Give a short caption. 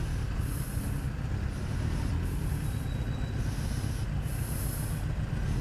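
Suzuki GSX-R 1000 K3 inline-four engine running steadily at low revs while creeping through stopped traffic. The engine is running hot, its gauge reading 86 degrees.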